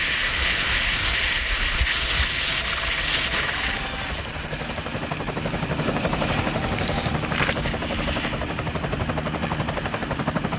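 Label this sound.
helicopter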